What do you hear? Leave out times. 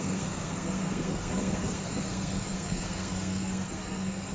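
Kubota DC-68G combine harvester running under load while cutting and threshing rice: a steady low engine hum over a wash of machine noise.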